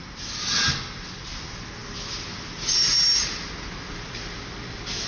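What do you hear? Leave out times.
Paper-pulp egg tray forming machine running in its cycle.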